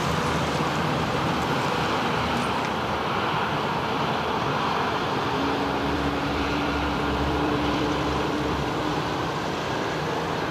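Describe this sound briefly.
Boeing 787 Dreamliner jet engine starting up on its first ground run.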